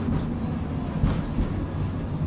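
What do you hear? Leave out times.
City tram running along the track.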